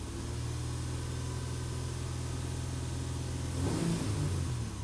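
The 2010 Honda Ridgeline's 3.5-litre V6 running steadily at raised revs, heard from inside the cab, with the pitch shifting briefly about four seconds in. The engine is being held above idle to check fuel trims after they were reset for lean codes P0171 and P0174.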